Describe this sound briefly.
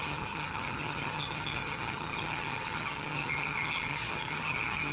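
Steady rumble and hiss like distant traffic, a city ambience.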